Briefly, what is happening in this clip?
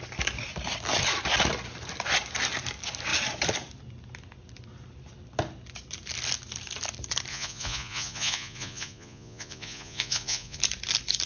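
A cardboard trading-card blaster box being torn open and its wrapped card packs handled: irregular tearing, crinkling and crackling.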